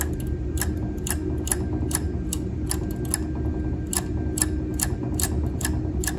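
The steel needles of a Silver Reed SK280 knitting machine clicking one at a time, about two to three a second, as each stitch is pushed by hand to the back of the needle bed to knit it off for an elongated stitch.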